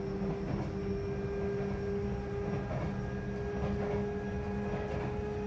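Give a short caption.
Sotetsu 8000 series electric train's Hitachi IGBT inverter and traction motors whining as the train accelerates, the pitch rising slowly throughout. Under it runs the rumble of wheels on rail, with scattered light clicks.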